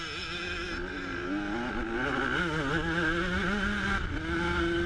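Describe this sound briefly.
Yamaha YZ125 two-stroke single-cylinder engine revving up and down as the throttle is worked, under wind rumble on the bike-mounted camera's microphone.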